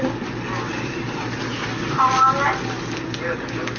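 A child's voice: a short, pitched vocal sound about halfway through, after the last word of a phrase at the very start, with quiet room tone between.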